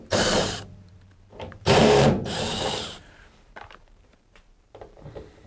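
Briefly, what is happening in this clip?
Cordless drill-driver running in three short bursts as it backs screws out of a tumble dryer's sheet-metal back panel. The third burst is the longest and loudest, and a few light clicks follow.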